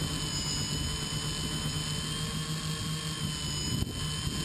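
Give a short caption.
A tricopter's brushless motors and propellers whining steadily, heard from the camera mounted on its own frame.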